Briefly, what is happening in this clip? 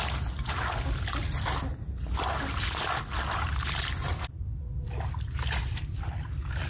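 Hands swishing and rinsing a bowlful of fresh herbs in water in a steel bowl.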